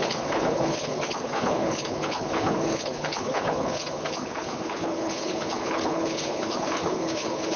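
Warco SC1-200 200-ton straight-side single-crank mechanical press running under power: a steady hum with a continuous, irregular clatter of clicks and knocks.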